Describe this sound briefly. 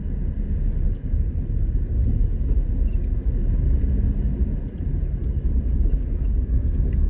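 A car driving along a city street, heard as a steady low rumble of road and engine noise.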